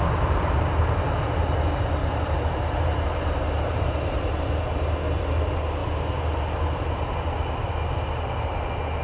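Distant jet roar of a Panavia Tornado's twin RB199 turbofans, a deep steady rumble with a faint high whine on top, slowly fading.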